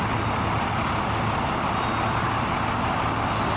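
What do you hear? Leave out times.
A 1998 Ford F800's Cummins 5.9-litre diesel engine running steadily while it powers the aerial lift's hydraulics as the bucket boom is lowered.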